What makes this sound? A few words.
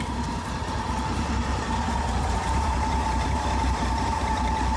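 van engine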